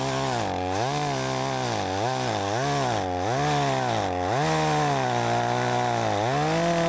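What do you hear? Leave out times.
Two-stroke chainsaw cutting through dead plum wood.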